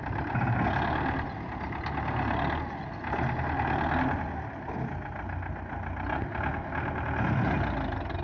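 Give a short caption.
Belarus MTZ-510 tractor's diesel engine running under load as it hauls a sand-loaded trolley out of soft ground. A few sharp knocks break through the engine.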